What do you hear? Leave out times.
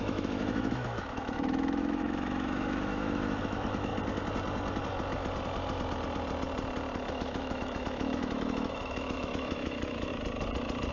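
KTM 300 EXC TPI single-cylinder two-stroke dirt bike engine running under way.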